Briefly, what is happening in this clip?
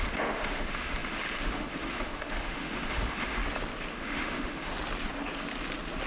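Mountain bike rolling over a dirt trail.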